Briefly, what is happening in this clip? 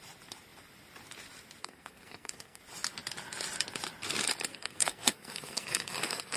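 A thin pink plastic blind bag being handled, crinkling and rustling. Scissors cut into it.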